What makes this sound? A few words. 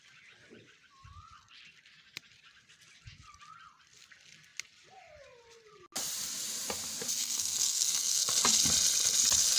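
frying food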